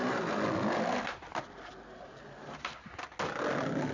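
Skateboard wheels rolling over tiled paving, broken by four sharp clacks of the board: two close together just over a second in, two more around three seconds in, the last the loudest. Then the wheels roll on.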